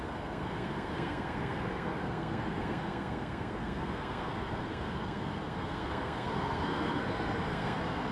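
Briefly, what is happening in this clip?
Steady rushing roar of ocean surf breaking along the beach, a constant wash of noise with no distinct events.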